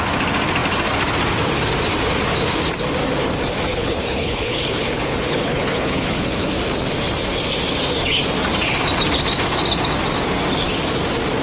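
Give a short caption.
Rental go-kart engine running steadily at racing speed, heard up close from the kart itself, with the noise of the other karts around it.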